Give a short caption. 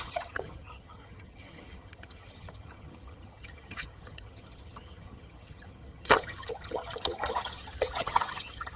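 Splashing and sloshing in shallow standing water during hook-and-line fishing.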